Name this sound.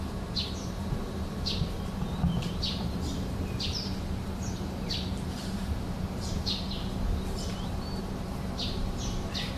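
bird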